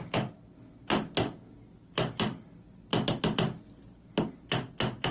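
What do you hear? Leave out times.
A rigid plastic top loader holding a trading card, tapped edge-down on a tabletop.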